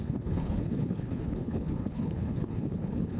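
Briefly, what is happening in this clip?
Wind buffeting the microphone of an action camera on a moving bicycle, a loud steady rumble.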